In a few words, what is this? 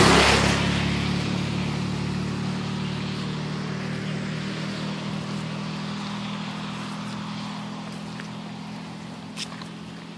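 passing car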